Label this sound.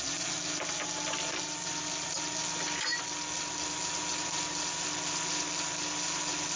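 lathe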